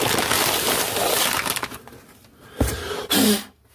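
Kraft-paper Amazon mailer rustling and crinkling as boxes are pulled out of it, then a single knock a little before the end, followed by a short low hum from a person.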